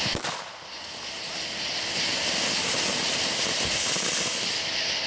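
Ground fountain firework spraying sparks with a steady hiss. A single sharp bang comes about half a second in.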